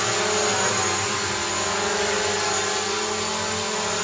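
DJI quadcopter drone hovering, its propellers giving a steady whine with a strong humming tone that holds one pitch throughout. This is a test hover after a repair, with the drone flying normally.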